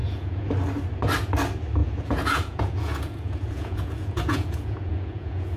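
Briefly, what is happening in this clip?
Kitchen knife slicing fresh ginger on a plastic cutting board: scattered knocks and taps of the blade on the board over a steady low hum.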